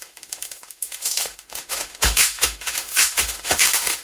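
Blind-bag packaging being torn open and crinkled by hand, a run of sharp crackles that grows dense and loud about halfway through.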